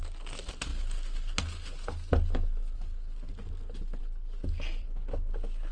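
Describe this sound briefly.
Plastic shrink wrap being torn and crinkled off a cardboard trading-card hobby box, with irregular rustles and scattered sharp clicks.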